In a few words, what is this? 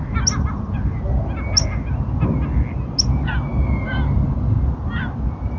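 goose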